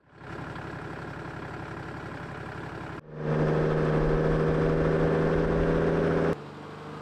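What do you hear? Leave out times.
A four-wheel drive's engine running steadily as it drives through a shallow tidal creek crossing, with water splashing off the wheels.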